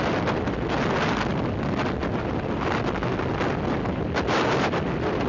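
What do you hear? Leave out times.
Freefall airflow blasting over the camera's microphone: a loud, steady rushing roar of wind.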